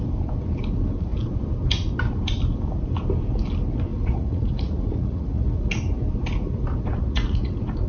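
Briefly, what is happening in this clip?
A person biting and chewing a crunchy hard-shell taco close to the microphone: scattered small crunches and mouth clicks over low steady background noise.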